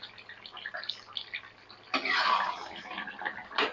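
Chicken stew gravy simmering uncovered in a kadai, a steady run of small bubbling pops and blips, swelling for a moment about two seconds in. A single sharp knock sounds near the end.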